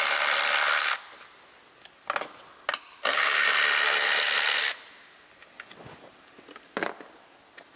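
Cordless electric ratchet running in two bursts of about a second and a half each, spinning bolts out of an intake plenum, with light clicks of tools and parts between the bursts.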